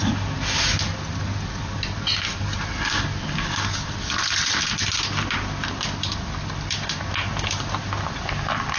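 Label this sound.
baking paper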